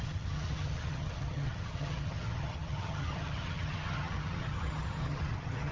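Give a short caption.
Jet engines of an Airbus A320-200 airliner at takeoff power as it climbs away after liftoff: a loud, steady low rumble.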